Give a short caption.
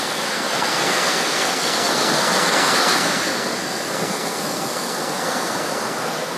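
Sea surf at the water's edge.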